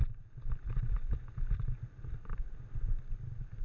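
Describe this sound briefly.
Wind buffeting the camera microphone while a Norco Torrent mountain bike rolls fast down a dirt singletrack. Through the rumble come repeated knocks and rattles from the bike over the rough trail.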